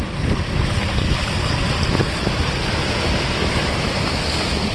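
Small waves breaking and washing up onto a sandy beach, with wind rumbling on the microphone.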